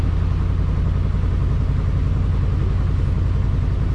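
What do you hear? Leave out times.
Tour boat's engine running steadily with an even, low throb.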